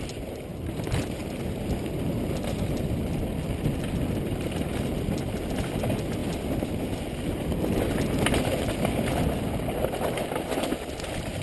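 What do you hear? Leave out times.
Mountain bike descending a dirt and gravel downhill trail at speed: a steady, muffled rumble of tyres on the ground and the bike rattling, with occasional sharp knocks over bumps.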